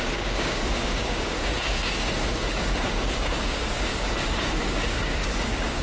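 Electric limited express train running on the rails: a steady rumble with a few faint clicks of wheels over the rail joints.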